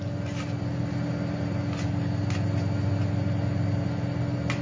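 A steady low hum throughout, with a few sharp clicks of a steel spoon against a steel plate as soaked sausage casings are stirred in vinegar.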